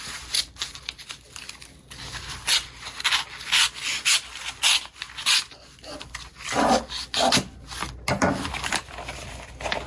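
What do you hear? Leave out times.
Manila paper envelope being slit open with a pocket knife and handled: irregular paper tearing, crinkling and rustling.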